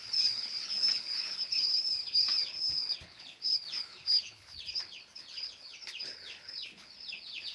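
A brood of quail chicks peeping nonstop: many high, short cheeps, each falling in pitch, several a second and overlapping.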